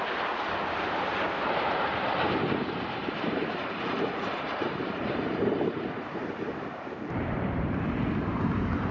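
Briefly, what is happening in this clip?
Jet airliners' engines heard outdoors near the runways: a continuous rushing, rumbling jet noise that changes abruptly several times as one plane gives way to the next.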